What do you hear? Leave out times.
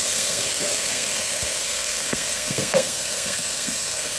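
Minced pork frying in a metal wok: a steady sizzle that slowly dies down, with scattered clicks and knocks of a wooden spatula against the wok as it is stirred.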